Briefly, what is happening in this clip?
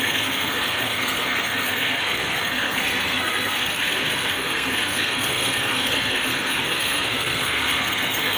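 Thread-winding and cord-making machines running together, a steady dense mechanical clatter.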